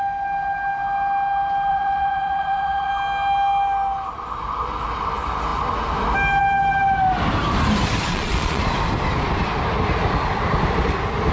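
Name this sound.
train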